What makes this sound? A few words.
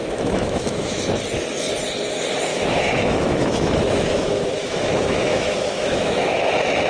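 skiing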